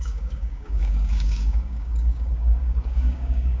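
Soft rustling of thin plywood kit sheets and a plastic tarp being handled, once shortly after the start and again about one and a half seconds in, over a steady low rumble.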